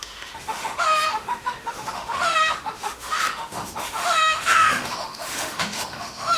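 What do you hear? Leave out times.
Chicken clucking.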